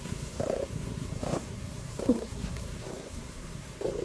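Domestic cat purring steadily, a low pulsing rumble, with a few faint short sounds over it.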